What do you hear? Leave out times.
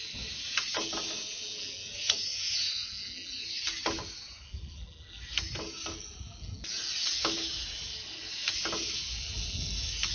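Wind-up clockwork hopping cow toy, repeatedly wound with ratchet clicks and released, its spring mechanism whirring while the plastic toy hops with clicks and taps. This runs over several short takes.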